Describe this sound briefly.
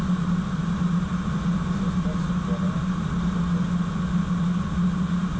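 Steady airliner cockpit noise in flight: airflow and engine drone, with a strong low hum and a fainter steady high tone.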